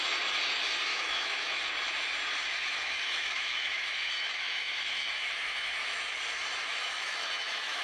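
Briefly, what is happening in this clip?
Jet engines of a taxiing twin-engine Airbus airliner running at low taxi power.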